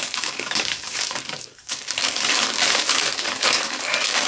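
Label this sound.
chip bag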